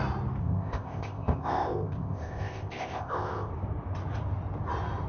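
A man breathing hard from exertion during a workout, with forceful exhales about every second and a half.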